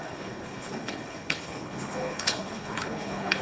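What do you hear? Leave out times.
Hard plastic parts of a toy air gun's mechanism clicking and tapping as they are handled and fitted into the opened plastic shell.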